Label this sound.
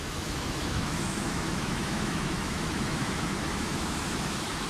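ocean waves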